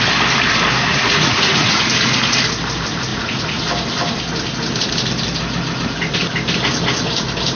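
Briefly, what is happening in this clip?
Shower running, a steady spray of water.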